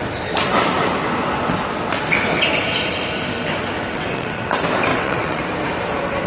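Badminton rally: rackets hitting the shuttlecock in several sharp cracks at uneven intervals, with a short squeak about two and a half seconds in, over steady hall noise.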